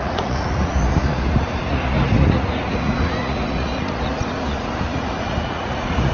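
Engine of a radio-controlled P-51 Mustang model running as the plane flies past, a steady drone with a faint whine that shifts in pitch. Wind buffets the microphone with low rumbling gusts, strongest about two and a half seconds in.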